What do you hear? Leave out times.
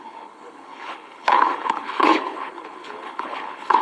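Tennis rally on a clay court.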